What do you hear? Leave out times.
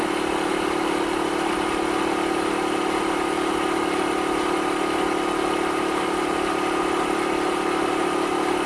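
Honda Super Cub 50 (AA01, carburetted) 49 cc four-stroke single-cylinder engine running steadily at a cruise, heard from the rider's seat.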